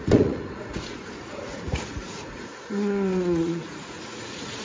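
Polystyrene foam packing being handled and lifted apart, with a sharp knock just under half a second in and a rustle of plastic wrap around a boxed wall clock. A short hum from a person's voice a little past halfway.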